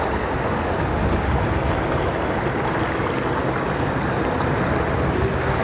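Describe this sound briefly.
Outboard engines of tow boats running steadily under load as they bring a swamped center-console boat in alongside, with water rushing along the hulls and wind on the microphone.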